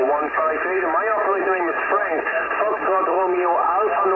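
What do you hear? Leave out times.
A pileup of many CB stations talking over one another on single sideband (27.385 MHz, lower sideband), received by long-distance skip and heard through the radio's speaker. The voices overlap without a break and sound narrow and thin, with nothing above about 3 kHz.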